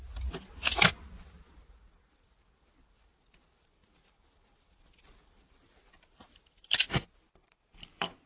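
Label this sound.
wire stripper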